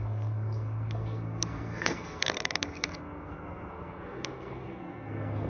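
Scattered sharp clicks and a quick run of crackling about two and a half seconds in, over a steady low hum.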